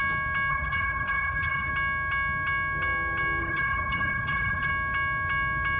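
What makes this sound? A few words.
crossing bell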